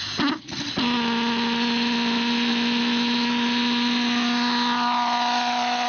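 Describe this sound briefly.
Small pulse jet engine on an RC plane coughing with a few sharp irregular pops as it is started.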